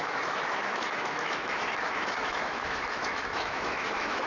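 Audience applauding steadily: many people clapping together in a large hall.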